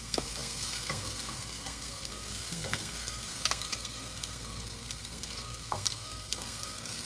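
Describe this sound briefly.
French toast frying in butter in a pan, a steady sizzle, with a few light clicks scattered through it.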